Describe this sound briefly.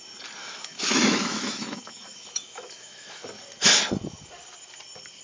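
Microwave oven humming while it runs.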